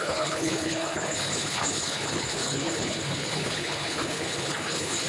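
Two loaded diesel semi trucks launching in a drag race, their engines revving up sharply at the start, then running flat out at full throttle in a continuous heavy roar.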